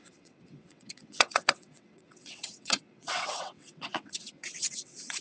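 Small cardboard boxes handled on a tabletop: a series of sharp taps and clicks as lids come off and boxes are set down, with a brief scraping slide of cardboard about three and a half seconds in.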